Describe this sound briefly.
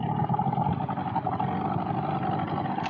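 Motorboat engine running steadily under way, an even drone with no change in speed.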